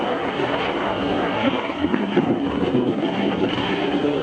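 Off-road pickup truck's engine revving under hard throttle, its pitch rising and falling.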